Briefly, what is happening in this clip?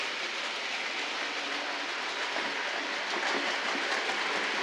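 OO gauge model freight trains running past on the layout: a steady rattling hiss of small metal wheels on the rails and rail joints.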